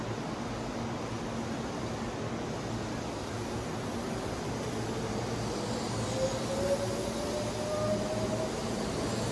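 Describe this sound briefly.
Tobu 8000-series electric train pulling out of the platform: a steady low hum while it stands.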